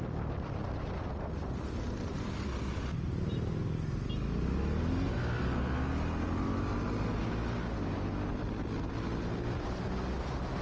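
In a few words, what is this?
motorcycle engine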